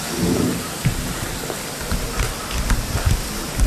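A hand mixing thick rava (semolina) batter in a stainless steel bowl: irregular soft thuds and squishing as the batter is worked after Eno and water have been added.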